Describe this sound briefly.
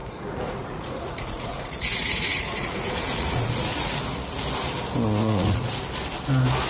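Raw rice scooped and poured with a steel tumbler in an aluminium pot.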